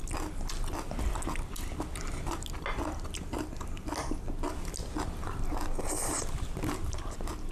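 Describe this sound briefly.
Two people chewing and crunching food close to clip-on microphones: a steady run of wet mouth sounds and many short, sharp crunches and clicks.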